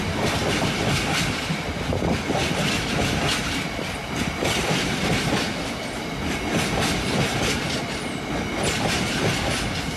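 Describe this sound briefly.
Freight train of bogie tank wagons rolling past, its wheels clicking and clattering over rail joints in a continuous run of clicks over a steady rumble, with occasional faint wheel squeal.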